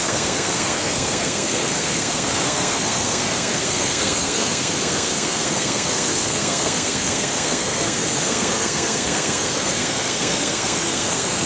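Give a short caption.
Glass-blowing lathe burner flame running with a steady loud hiss.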